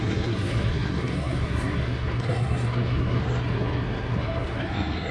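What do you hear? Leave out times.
GE ES44AH diesel locomotive's V12 engine running steadily at the rear of a freight train, a loud low drone.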